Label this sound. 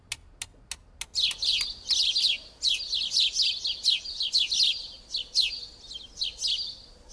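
bird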